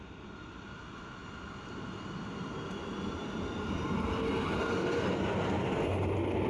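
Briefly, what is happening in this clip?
Frankfurt tram approaching.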